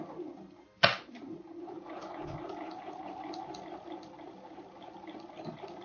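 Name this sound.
sewing machine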